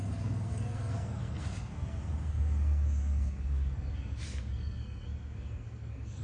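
Makruk pieces set down on the board with faint clicks, about two seconds in and again about four and a half seconds in, over a steady low rumble that swells in the middle.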